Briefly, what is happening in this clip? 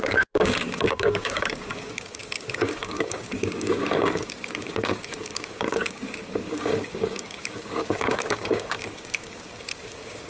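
Water heard through an underwater camera: many sharp crackling clicks, with two longer bursts of rushing, bubbling water.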